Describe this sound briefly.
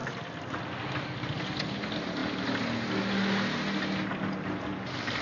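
Oil sizzling and crackling steadily as breaded cutlets deep-fry in a steel tray, with scattered pops and tong clicks as they are turned.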